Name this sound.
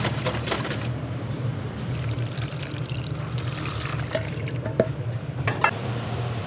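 pouring liquid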